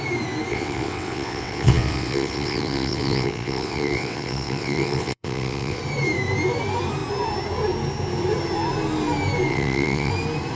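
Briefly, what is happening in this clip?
Ender 3 Pro 3D printer running a print: its stepper motors whine in pitch that rises and falls over and over as the head traces round paths, over a steady fan whir.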